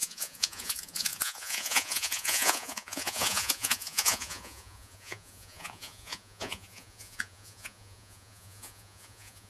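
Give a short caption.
Match Attax trading card packet wrapper crinkling and tearing as it is opened.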